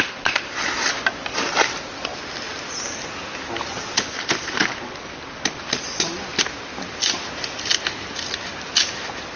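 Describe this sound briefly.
Knife blade chopping a green stick into a point.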